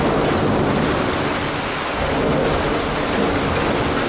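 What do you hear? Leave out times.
Steady heavy rain.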